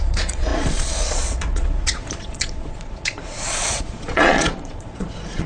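A wooden spatula and a metal spoon stirring and scraping fried rice across an electric grill pan, with frequent sharp clicks of the utensils on the pan and short rasping scrapes. This is rice being stir-fried in leftover spicy sauce.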